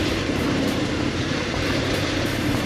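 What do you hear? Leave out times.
BMW F850GS parallel-twin motorcycle engine running under way on a dirt track, over a steady haze of riding noise.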